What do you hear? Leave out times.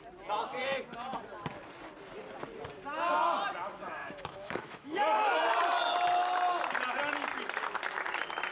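A nohejbal rally: the ball is struck with feet and head and lands with separate sharp thuds.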